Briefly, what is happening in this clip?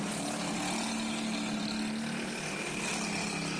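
Several small go-kart engines running together in a race, their pitch rising and falling as the karts go round the track.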